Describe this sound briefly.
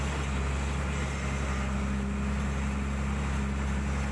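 Hydraulic excavator's diesel engine running steadily under load, heard from the cab, with a pitched hydraulic whine that swells and fades as the boom and bucket scoop and lift mud from a drainage ditch.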